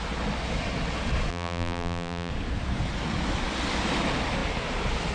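Wind blowing across the microphone with a low rumble, over the steady wash of surf on the beach; the noise swells slightly about three and a half seconds in.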